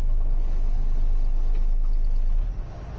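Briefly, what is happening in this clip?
Loaded truck's diesel engine running steadily on the climb.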